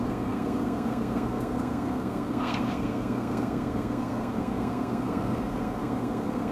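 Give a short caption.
Steady machine hum made of several fixed tones, unchanging throughout, with a few faint light clicks.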